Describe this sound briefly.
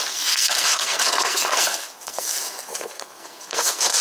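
Sheets of printer paper rustling and crinkling as they are handled and turned over: a few small crackles.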